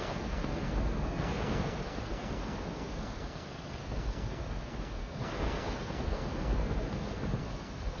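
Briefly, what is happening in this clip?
Loud, steady vehicle rumble, like a tractor engine running as the tractor drives.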